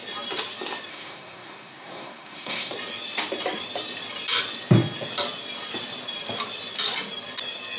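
Metal wire whisk stirring hot milk in a stainless steel pot, dissolving butter and sugar, its wires clinking and scraping against the pot's sides and bottom. The stirring pauses briefly about one and a half seconds in, and a few sharper knocks come later, the heaviest about four and a half seconds in.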